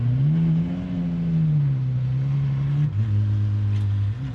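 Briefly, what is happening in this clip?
Apollo Intensa Emozione's naturally aspirated V12 idling.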